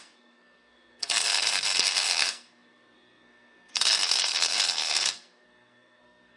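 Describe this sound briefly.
Wire-feed welder laying short stitch welds on thick steel.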